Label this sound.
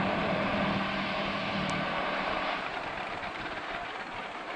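truck engine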